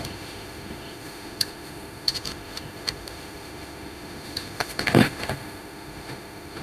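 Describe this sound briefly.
Small metal engine-mount parts with rubber damper rings handled and fitted together by hand: light clicks and taps, with a few sharper knocks spread through.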